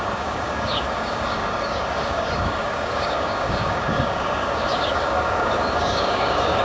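Distant 2TE116 two-section diesel locomotive approaching under power, its engines a steady drone that slowly grows louder, with birds chirping over it.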